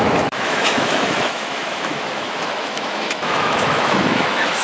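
Steady rushing outdoor background noise, an even hiss with no single clear source, typical of wind and road traffic around an open lot. The sound cuts out briefly about half a second in.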